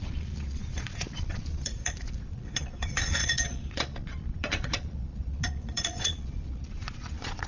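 Scattered light metal clinks and taps from a lug nut being handled on a car wheel's stud and a long lug wrench being fitted onto the nut, over a low steady background rumble.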